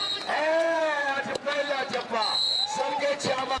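A man's voice calling match commentary in long, drawn-out phrases that rise and fall. A short, high, steady tone sounds about two and a half seconds in.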